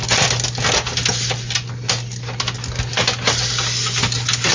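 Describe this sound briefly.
Scattered clicks, knocks and rattles of plastic and metal parts as the print-head carriage of a Canon Pixma MG5520 inkjet printer is worked loose from its metal rail.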